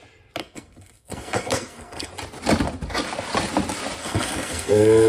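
Scattered clicks, taps and light scraping of cardboard packaging being handled as an inner cardboard box is shifted inside a larger box, starting about a second in. Near the end a man's voice begins a drawn-out sound.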